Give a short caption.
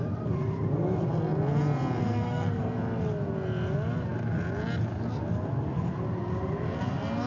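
Drift car's engine revving up and down over and over, its pitch sweeping up and down as the throttle is worked through the slide, with tyres squealing. A steady low drone runs underneath.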